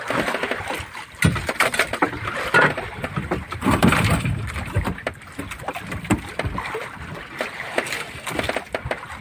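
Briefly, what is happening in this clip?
Irregular knocks and scrapes of things being handled at the wooden fish-hold hatch of a small fishing boat.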